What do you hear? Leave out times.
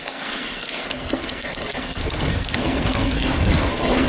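Mountain bike rolling down a dirt trail: wind and tyre rumble build as it gathers speed.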